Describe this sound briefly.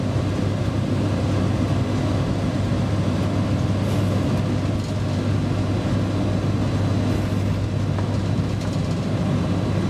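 Inside the driver's cab of a ČD class 340 dual-system electric locomotive under way: steady running noise of the locomotive and its wheels on the rails, with a constant deep hum and a few faint clicks.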